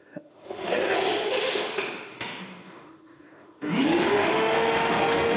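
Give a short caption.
Multipro vacuum cleaner: after two short fading rushes of air and a click.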